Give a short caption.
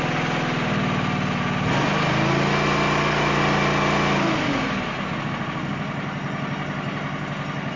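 John Deere 425 garden tractor's freshly rebuilt Kawasaki V-twin engine running steadily just after starting.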